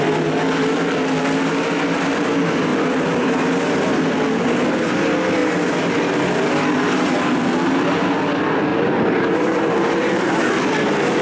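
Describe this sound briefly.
Several 410 sprint cars' V8 engines running flat out in a race, a steady loud engine din whose pitch keeps wavering up and down as the cars go through the turns and down the straights.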